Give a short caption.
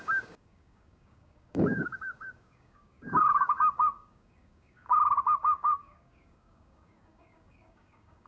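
Male zebra dove (perkutut) singing.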